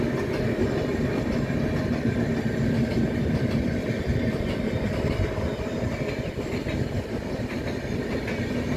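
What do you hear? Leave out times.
Express train passing.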